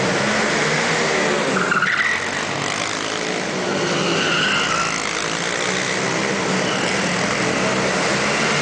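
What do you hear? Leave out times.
Several small dirt-bike engines running together, their pitch rising and falling as the riders rev and ease off around the course.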